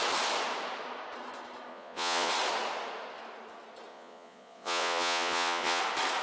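Three loud, sudden metal bangs from a sheet-metal seam-locking machine and the thin steel sheet being worked in it, each a quick cluster of strikes that trails off over a couple of seconds, over a low steady machine hum.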